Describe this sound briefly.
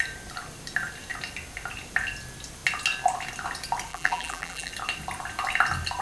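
Thin stream of hot water from a gooseneck kettle poured onto the coffee bed in a pour-over dripper.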